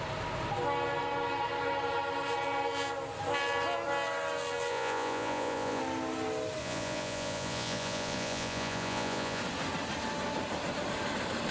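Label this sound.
freight train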